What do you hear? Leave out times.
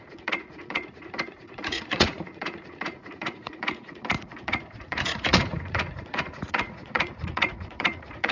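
Bamford 4 hp single-cylinder hit-and-miss petrol engine running unloaded under its governor.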